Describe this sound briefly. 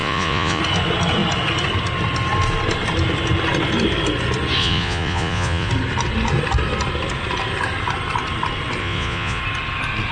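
Model train running along the track, heard from a camera riding on its cars: a steady rolling and rumbling sound with fast, regular clicking from the wheels, and a thin whine that comes and goes.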